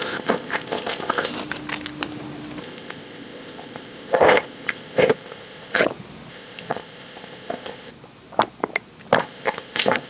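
Close-miked mouth sounds of eating and drinking: soft wet clicks of chewing and swallowing strawberry cake, then gulps as milk is drunk from a glass, with a cluster of louder gulps near the end.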